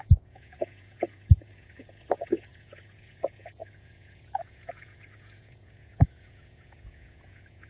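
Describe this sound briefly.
Garden pond ambience: water moving, with scattered small knocks, pops and splashes.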